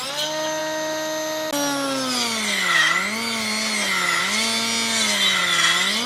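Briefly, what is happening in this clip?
Circular saw blade of a combination woodworking machine ripping a thick wooden slab: the motor's steady whine sags in pitch each time the blade bogs in the cut and recovers between pushes, over three cuts.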